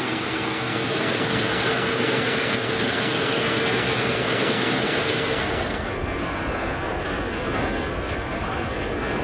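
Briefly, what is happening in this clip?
Claas Lexion 560 Terra-Trac combine harvester working in barley: its engine and threshing machinery run steadily with a continuous hum.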